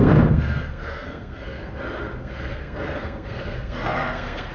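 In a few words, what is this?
breathing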